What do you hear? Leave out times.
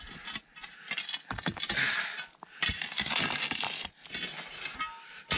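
A metal digging tool striking and scraping rocky ground: irregular sharp clinks and knocks with gravel scraping and crunching between them.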